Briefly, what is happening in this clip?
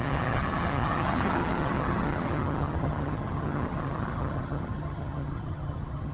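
Street traffic.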